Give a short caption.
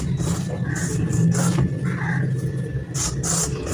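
A hand rubbing and mixing moong dal flour in a stainless steel bowl: soft, irregular swishing and scraping strokes, about a dozen, over a low steady hum.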